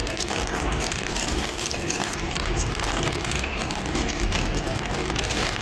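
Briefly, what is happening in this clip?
A dog crunching and chewing dry biscuits: a run of small crackly crunches over a steady background hiss.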